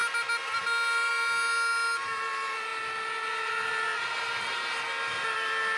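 Fans' handheld horns blaring in a stadium crowd: several long held tones overlap, with a quick run of about five short toots in the first second, over the noise of the crowd.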